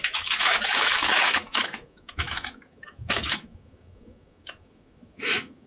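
Foil trading-card pack being torn open, a dense crinkling tear for about two seconds, followed by a few short rustles as the cards are handled.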